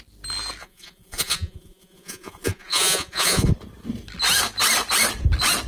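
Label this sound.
cordless drill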